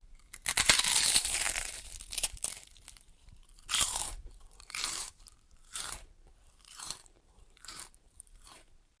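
Close-up eating sounds from hand-eating rice and curry: wet crunching and chewing mixed with the squish of rice being worked by hand on a steel plate. The sound is densest a second or two in, then comes in separate strokes about once a second.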